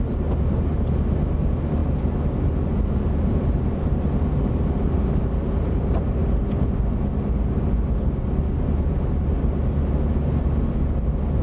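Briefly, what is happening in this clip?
Steady low rumble of a vehicle's engine and tyres on a wet, slushy road, heard from inside the cabin.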